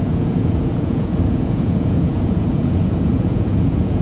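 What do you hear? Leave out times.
Steady cabin roar of an Airbus A320-232 on approach, heard from a window seat: airflow and IAE V2500 engine noise, with a faint steady hum.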